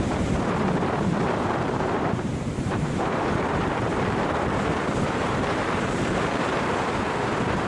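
Loud, steady rush of wind buffeting the microphone of an action camera mounted on an RC sailplane in flight, with the airflow rumbling heaviest in the low end.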